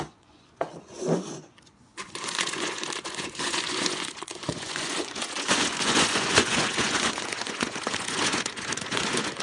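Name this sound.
plastic bag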